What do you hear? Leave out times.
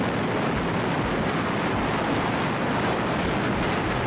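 Wind rushing over the microphone mixed with the steady running of a Bajaj Pulsar 220's single-cylinder engine while the motorcycle cruises at steady speed. The sound is loud and even throughout, with no revving or gear changes standing out.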